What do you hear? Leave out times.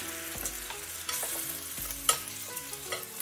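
Dumplings sizzling as they pan-fry in a nonstick frying pan while chopsticks and a wooden spatula turn them, with several sharp clicks of the utensils against the pan.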